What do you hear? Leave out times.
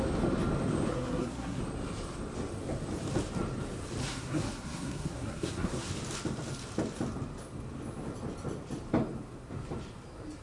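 Tram running along the track: a steady rumble with clicking from the wheels over the rails.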